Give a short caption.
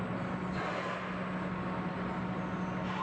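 Egg tray pulp moulding machine running.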